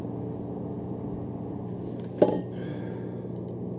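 Steady low hum of a desktop computer tower running, with one sharp knock about two and a half seconds in and a couple of faint clicks near the end.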